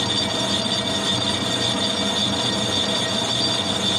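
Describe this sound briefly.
Metal lathe running, its tool taking a light finishing cut on the rim of a cast flywheel held in the chuck.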